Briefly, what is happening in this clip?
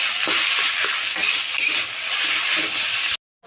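Fried rice stir-frying in a hot wide pan: a steady sizzle with the repeated scrape and clack of a steel spatula tossing the rice.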